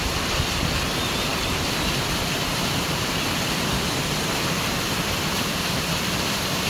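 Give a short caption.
Heavy rain pouring steadily down on trees and foliage, a dense even hiss.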